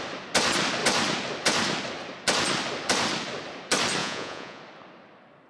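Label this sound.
rifle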